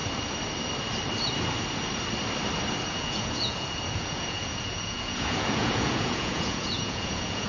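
Beach ambience: a steady low rush of wind and surf that swells for about a second a little past the middle, with a few short high bird chirps and a faint steady high tone.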